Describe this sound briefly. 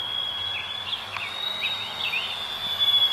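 Twin electric motors and propellers of a scratch-built depron radio-controlled Islander model in flight: a steady high whine that grows louder as the model passes close.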